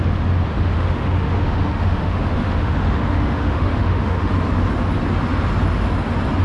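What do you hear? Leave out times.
Steady road traffic noise from cars on a wide city avenue, a continuous low rumble with no distinct events.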